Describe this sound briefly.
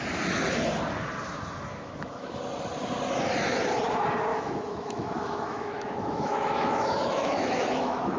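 Road traffic passing close by: three vehicles go by in turn, each a swell of tyre and engine noise that rises and falls.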